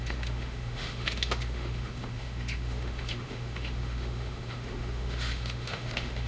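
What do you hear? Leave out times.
People chewing and biting dry beef jerky, with scattered small crunches and mouth clicks. A steady low hum runs underneath.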